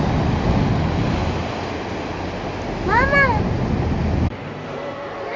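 Sea waves washing and breaking on a rocky shore, a steady rushing noise. About three seconds in, a single short call rises and falls in pitch over it. About four seconds in it cuts off suddenly to quieter indoor shop background.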